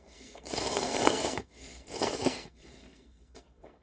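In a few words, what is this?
eating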